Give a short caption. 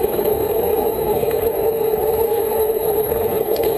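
Steady wind and tyre noise picked up by a handlebar-mounted camera on a road bike riding at speed.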